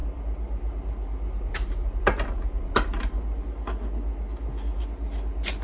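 A deck of tarot cards being shuffled and handled by hand: a run of short, sharp card snaps and flicks starting about one and a half seconds in, over a steady low hum.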